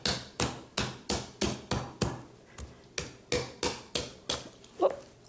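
Big chef's knife chopping into the husk of a young coconut, repeated sharp blows at about three a second, with a brief pause midway and a last, fainter blow near the end.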